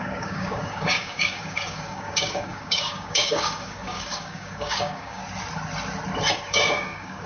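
Metal slotted spatula scraping and knocking against a wok while stir-frying a chili, garlic and lemongrass paste, a run of irregular clanks and scrapes starting about a second in, loudest in the middle and again near the end. A faint steady sizzle of frying sits underneath.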